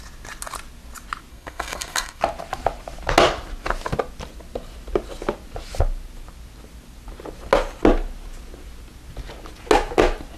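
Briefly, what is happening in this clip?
Clear plastic compartment boxes of nail-foil rolls being handled: scattered plastic clicks, knocks and rattles.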